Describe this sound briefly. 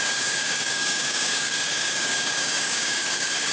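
Loud, steady rushing noise of steel-plant processing machinery.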